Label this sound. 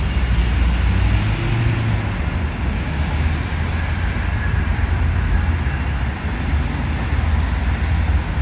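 traffic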